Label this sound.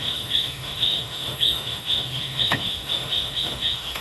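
cricket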